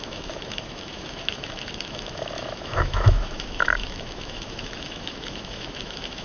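Underwater sound picked up by a camera mounted on a speargun: a steady faint hiss with scattered small clicks, and a short cluster of dull knocks followed by a brief squeak about two and a half to three and a half seconds in.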